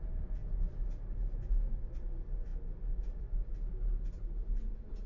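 ČKD Tatra T6A5 tram running along the track, heard from the driver's cab: a steady low rumble with short sharp clicks every half second or so and a faint steady high whine.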